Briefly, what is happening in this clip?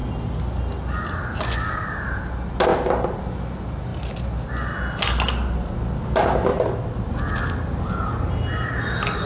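Crows cawing again and again.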